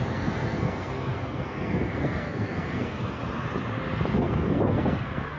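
Wind buffeting the microphone over the low rumble of a Volkswagen Volksbus 8-150 diesel midibus approaching along the road.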